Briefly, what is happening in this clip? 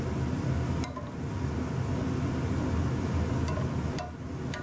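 Sliced onions and mushrooms sizzling in a pan of red wine and mushroom juice as they sweat down.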